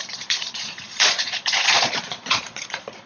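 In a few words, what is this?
card pack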